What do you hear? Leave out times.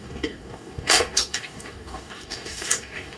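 A few scattered light clicks and clinks of spoons and chopsticks against bowls and plates during a meal.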